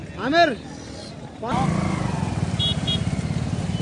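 A motorcycle engine running close by, its steady low pulsing coming in suddenly about two seconds in, with short voice calls over it.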